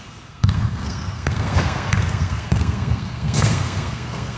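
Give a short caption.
Basketballs bouncing and thudding on a hardwood gym floor during a shooting drill, with repeated short squeaks, over a low hum that comes and goes.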